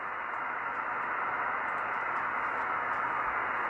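Steady receiver hiss from an Icom IC-9700 in upper sideband, tuned across the FO-29 satellite's downlink passband with no station coming through. The rushing noise is dull, with no high end.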